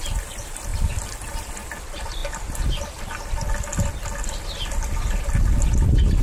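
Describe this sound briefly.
Pond water trickling and lapping in a koi pond, with koi milling at the surface.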